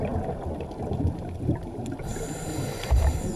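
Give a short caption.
Scuba diver's regulator breathing heard underwater.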